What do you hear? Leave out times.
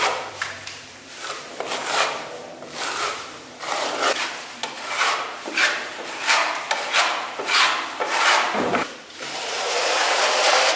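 A steel spatula scraping over wet plaster on a window reveal, skimming off small defects.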